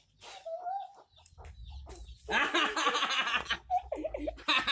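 Chickens clucking and cackling, loudest in a burst about halfway through and a short one near the end.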